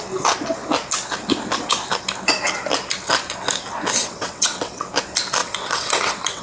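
A person chewing food close to a clip-on microphone, with crisp crunches and irregular small clicks a few times a second.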